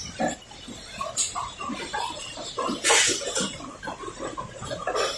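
Automatic paper cup packing machine running: irregular clattering and knocking from the conveyor and wrapping mechanism, with one short loud hiss about three seconds in.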